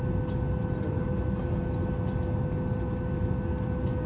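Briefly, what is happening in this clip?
Steady cabin air-conditioning noise inside a Boeing 737 MAX 8 parked at the gate with engines not yet started: a low roar with a constant whine, and a few faint clicks and knocks.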